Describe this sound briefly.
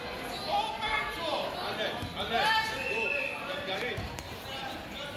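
Spectators and players talking and calling out in a large indoor hall, with a few dull thuds of a soccer ball being kicked on artificial turf.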